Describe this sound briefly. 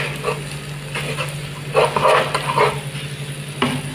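Spatula stirring and scraping stir-fried flat rice noodles (kwetiau) in a frying pan, with a light sizzle of frying.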